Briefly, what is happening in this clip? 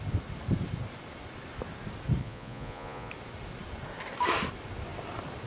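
Steady high-pitched insect chirring, with scattered low wind rumbles on the microphone and a few brief soft rustles.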